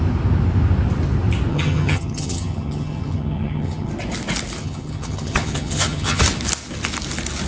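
A steady low hum cuts off about one and a half seconds in. Then plastic bubble wrap crinkles and crackles in irregular sharp clicks as hands grip and pull at a bubble-wrapped parcel.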